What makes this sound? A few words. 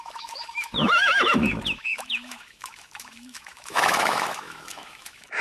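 animal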